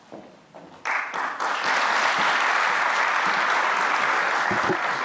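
A seated audience in a large hall applauding, starting suddenly about a second in and holding steady before tapering off near the end.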